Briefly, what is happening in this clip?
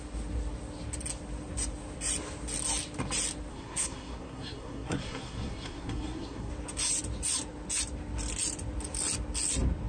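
A screwdriver working screws on a plastic steering-column switch and clock-spring housing.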